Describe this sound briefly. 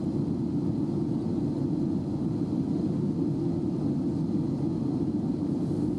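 Steady in-flight cabin noise inside an Airbus A320: a constant low rush of airflow and engine noise, unchanging throughout.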